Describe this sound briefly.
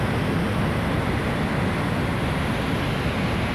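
Floodwater torrent rushing, a loud, steady roar of churning muddy water.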